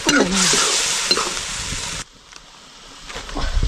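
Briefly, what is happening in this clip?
Toad-meat curry sizzling in a hot wok while a spatula stirs and clinks against the pan.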